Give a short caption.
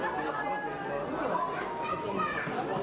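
Many people talking at once: a steady, loud babble of overlapping voices with no single speaker standing out.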